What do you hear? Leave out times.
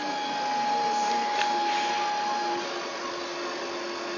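CO2 laser cutting machine running while it cuts acrylic: a steady hissing machine noise.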